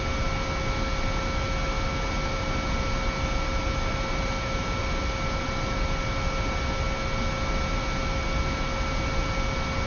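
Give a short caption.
Binaural-beat sine-wave tones: several pure tones, low and high, held over a constant even hiss of noise, with no change in pitch or level.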